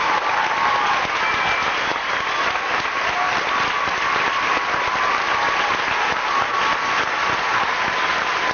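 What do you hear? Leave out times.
Audience applauding steadily.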